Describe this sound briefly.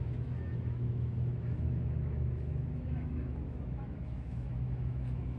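Road traffic.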